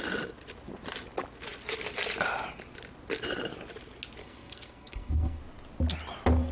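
Drink being sucked up through a plastic straw from a paper cup: a few slurping, sucking pulls and small clicks. Heavy low thumps follow near the end as the cup is lowered.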